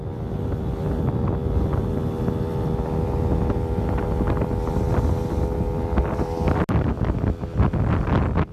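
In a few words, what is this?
vehicle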